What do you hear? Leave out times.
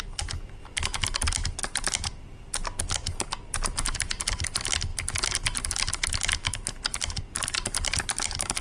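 Typing on a Keychron K1 slim mechanical keyboard with low-profile clicky switches, whose small click piece gives a dull, relatively quiet click rather than a sharp one.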